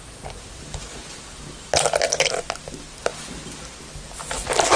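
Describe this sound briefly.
Wire balloon whisk beating thick egg yolks and sugar in a glass bowl.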